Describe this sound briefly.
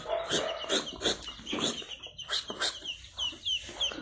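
Chicks a week or two old peeping, many short high falling peeps one after another.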